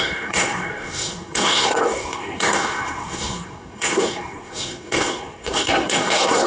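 Steel spatula scraping and stirring a dry mixture of grated carrot and semolina around a kadai, with irregular scrapes and clinks of metal on the pan, about one or two a second.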